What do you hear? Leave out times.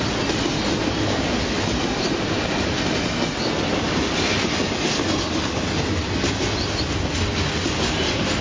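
BNSF double-stack container train's well cars rolling past close by: the steel wheels on the rails make a loud, steady noise that stays even throughout.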